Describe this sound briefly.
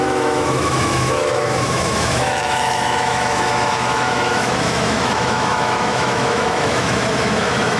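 CSX freight locomotive's air horn blowing as it passes.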